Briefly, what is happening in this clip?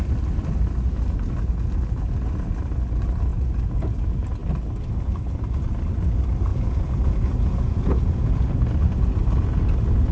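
Inside a moving car: a steady low rumble of engine and tyres on the road while driving.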